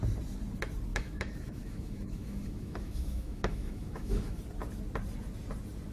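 Chalk writing on a chalkboard: scraping strokes broken by irregular sharp taps as the chalk meets the board to form letters.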